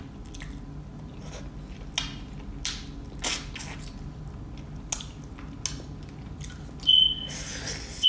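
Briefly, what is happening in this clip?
Close-up mouth sounds of eating chicken wings: chewing with scattered sharp wet clicks and lip smacks.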